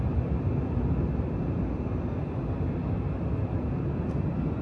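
Steady low running noise of a Tsukuba Express electric commuter train standing at the platform, its onboard equipment running, with a faint click about four seconds in.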